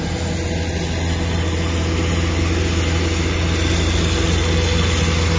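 Heavy diesel vehicle engine running steadily, a low hum that grows slightly louder.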